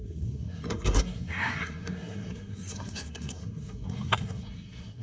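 A door being handled, with a heavy thump about half a second in, then light clicks and handling noise over a low rumble.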